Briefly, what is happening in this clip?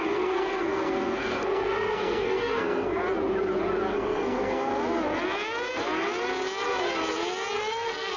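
A pack of kartcross buggies racing together, their high-revving motorcycle-derived engines overlapping and rising and falling in pitch as the drivers accelerate, shift and lift through the corners.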